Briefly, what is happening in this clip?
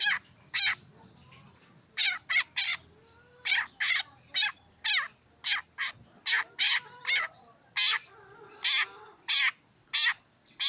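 Young long-tailed shrike (cendet) singing.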